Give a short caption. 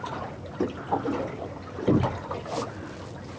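Sea water lapping against the hull of a small boat at anchor, in small irregular splashes.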